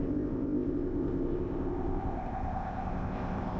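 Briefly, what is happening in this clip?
Benelli 600i's 600 cc inline-four engine pulling under way.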